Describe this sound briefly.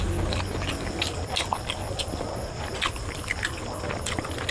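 Eating sounds of biryani eaten by hand: scattered small, irregular wet clicks and smacks from chewing and from fingers working the rice on a plate.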